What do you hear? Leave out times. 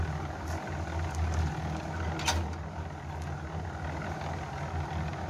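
Small electric drum concrete mixer running with a steady low hum as its drum turns. Now and then a sharp scrape or clink of a shovel in gravel cuts through.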